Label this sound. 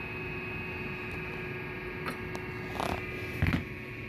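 metal bracket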